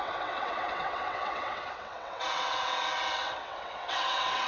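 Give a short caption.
The Tsunami2 sound decoder in an Athearn HO-scale MP15AC diesel switcher plays the sound of its EMD 645 diesel engine running steadily through the model's small speaker, slowly growing louder.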